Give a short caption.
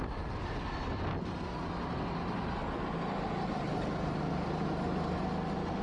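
Go-kart engine running at full throttle and easing off in turn.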